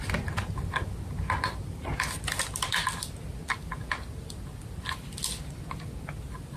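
Irregular small plastic clicks and rattles of a wiring-harness plug being handled and fitted into the back of a plastic tachometer gauge, busiest in the first half, the loudest click about two and a half seconds in.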